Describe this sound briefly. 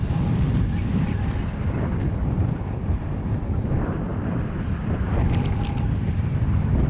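Wind buffeting a paraglider pilot's action-camera microphone in flight: a steady, loud low rumble of rushing air that swells and eases slightly.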